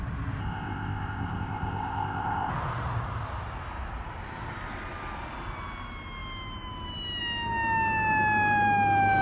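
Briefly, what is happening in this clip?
Fire truck siren responding to a call: a long wail falling slowly in pitch.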